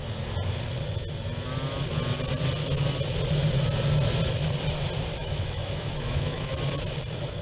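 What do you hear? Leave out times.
Motorcycle engine running steadily at cruising speed, with wind rushing over the bike-mounted camera's microphone.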